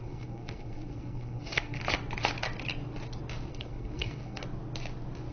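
A deck of tarot cards being shuffled by hand: irregular papery clicks and short riffling rustles as the cards slide against each other.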